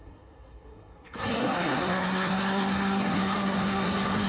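Electric countertop blender switched on about one and a half seconds in. It spins up quickly, with the pitch rising briefly, then runs with a steady hum as it churns thick cultured cream and water to separate butter.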